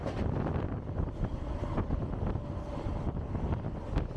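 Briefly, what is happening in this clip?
Train running along the track, heard from on board: a steady rumble of wheels on rails with repeated clicks over rail joints.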